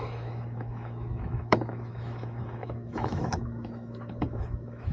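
Sharp small clicks and knocks of gear being handled, the loudest a single crisp click about two seconds in, with a cluster of softer knocks a little later, over a steady low hum.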